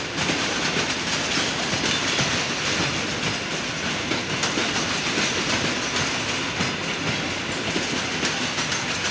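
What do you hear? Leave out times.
Passenger train rolling past at close range, its wheels clacking over the rail joints with a steady rumble.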